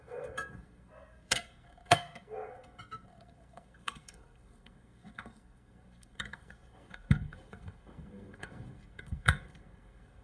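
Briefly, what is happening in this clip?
Aluminium pudding mold and glass cake plate knocking and clinking while the pudding is turned out. There are several sharp clinks.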